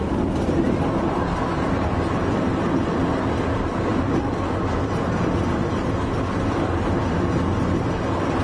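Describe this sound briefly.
Vintage motor railcar riding along the track, heard from inside its cab: a steady engine hum with the clickety-clack of the wheels over rail joints.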